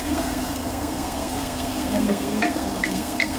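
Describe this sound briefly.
Yellow cucumber slices sizzling in a non-stick pan while a wooden spatula stirs them, with several light taps of the spatula against the pan, over a steady low hum.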